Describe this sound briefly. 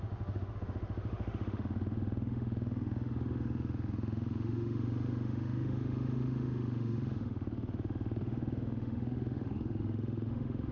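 Motorcycle engine running steadily while riding, a low drone with rapid firing pulses.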